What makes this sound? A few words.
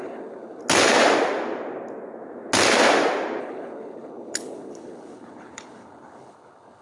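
revolver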